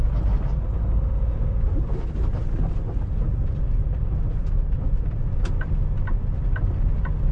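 Semi truck's engine running with a steady low rumble inside the cab. About three-quarters of the way in, the turn signal starts ticking at about two ticks a second, for the right turn.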